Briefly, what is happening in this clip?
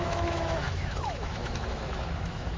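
Brushless electric motor of a Proboat Miss Geico RC boat whining as it runs across the water.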